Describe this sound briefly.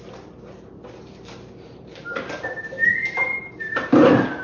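Kitchen handling sounds.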